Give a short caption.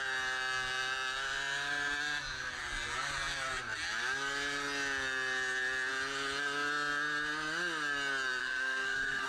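Jawa Pionier's 50 cc two-stroke single-cylinder engine at racing revs, heard from on the moped, its pitch rising and falling with the throttle.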